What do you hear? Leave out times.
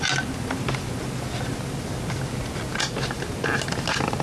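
A clear plastic protective case being pressed onto a phablet by hand: a series of sharp clicks and snaps as its edges are worked over the device, with light handling noise in between.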